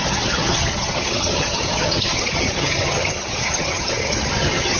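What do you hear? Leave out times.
Heavy storm rain pouring down, a steady rush of falling and splashing water with an uneven low rumble underneath.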